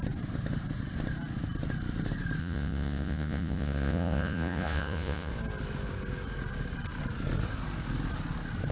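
Trials motorcycle engine running at low revs, then revving up sharply about halfway through as the bike is hopped up onto a log.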